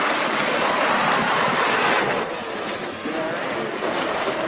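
Off-road 4x4 driving with its engine working under a loud rushing noise that eases about halfway through. The engine note rises near the end.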